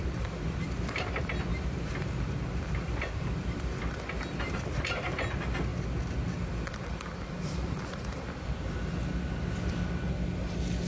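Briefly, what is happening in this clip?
Forklift engine running at a steady idle, with a few sharp knocks.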